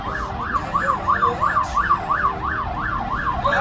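Fast yelp siren, its pitch sweeping up and down about three times a second without a break.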